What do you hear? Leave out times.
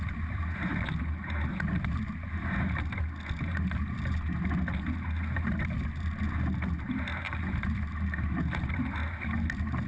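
Water rushing and splashing along the hull of a rowing double scull under way, picked up by a camera fixed to the boat, over a steady low rumble. The noise swells and eases in a regular rhythm with the rowing strokes.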